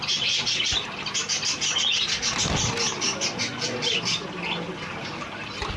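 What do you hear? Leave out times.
Yellow domestic canary in a cage chirping with short high calls and quick runs of notes, its wings fluttering as it hops between the perches.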